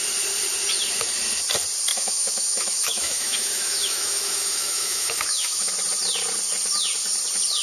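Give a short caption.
Dusk forest insect chorus: a steady high-pitched drone.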